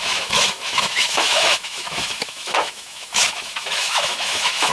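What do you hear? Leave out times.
Irregular drops of rain tapping on a Volkswagen Beetle's roof and body, heard from inside the car.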